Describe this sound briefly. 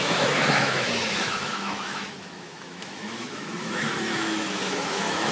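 Mercedes-Benz S-Class engine revving up and down as the car spins donuts in snow, with the spinning tyres hissing through the slush in surges.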